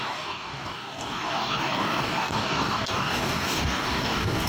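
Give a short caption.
Gusty wind rushing through trees.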